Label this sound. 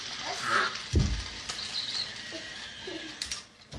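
child voice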